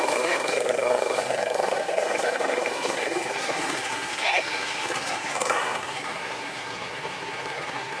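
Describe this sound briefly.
An off-road vehicle engine runs at low revs, its pitch sagging and rising slowly.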